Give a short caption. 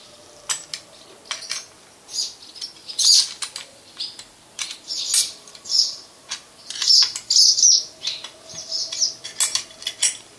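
Small clicks and scrapes of metal screws, nuts and a hand tool as an outer bucking spike is bolted onto a Stihl MS 462 chainsaw's sprocket cover, scattered and irregular, with short high chirps between them.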